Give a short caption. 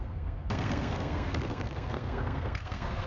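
Aerial fireworks shells bursting overhead in a rapid, continuous barrage of booms and cracks.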